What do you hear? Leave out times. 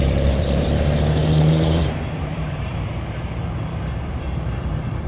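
CSX freight train's diesel locomotive approaching, its air horn sounding three blasts.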